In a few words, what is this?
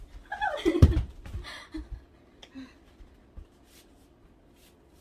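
voice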